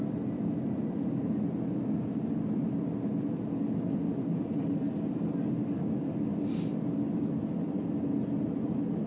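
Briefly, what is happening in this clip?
Steady low drone of an Airbus A320's jet engines and the rushing air, heard inside the cabin on the descent to land.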